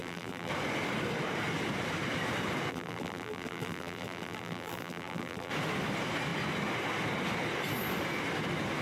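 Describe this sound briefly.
Loaded freight wagons of a long steel train rolling past on the rails, a steady rumble and clatter of wheels, with a faint high ring from the wheels on the rail.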